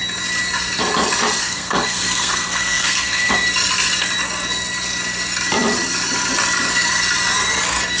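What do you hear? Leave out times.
Fingertech Viper antweight combat robot driving on a granite countertop: its small drive motors whine with a steady high tone while the wheels and chassis clatter and knock on the stone.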